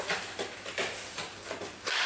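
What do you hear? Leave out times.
Cardboard packaging being handled: a box opened and its contents slid and lifted out.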